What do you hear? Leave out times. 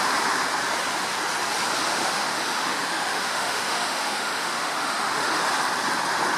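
Strong wind over choppy, whitecapped water, with waves breaking: a steady rushing noise that swells and eases in gusts.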